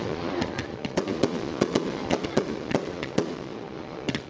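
Fireworks display: aerial shells and comets going off in sharp, irregular bangs and cracks, several a second at times, over a steady background din.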